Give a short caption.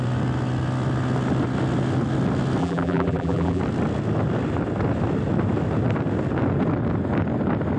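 Engine of a moving vehicle running steadily at road speed, a low hum under continuous wind and road noise.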